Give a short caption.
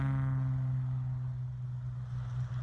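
Cessna 210's six-cylinder piston engine and propeller at full takeoff power, growing louder as the plane rolls toward the listener.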